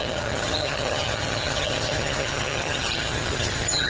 Bushland/Forest Distant Birds and Windy Trees
Recording of ambient birds and wind through the trees at Point Halloran, QLD Australia. This sample has muffled birds and some low rumble and tones from
Captured with a BP4025 microphone and ZOOM F6 floating-point recorder.
forest, nature, wind, birds, bush, ambient, trees, ambience